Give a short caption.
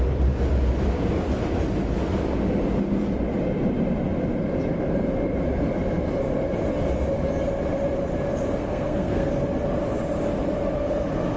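An 81-717 metro train pulling away from a station, heard from inside the car.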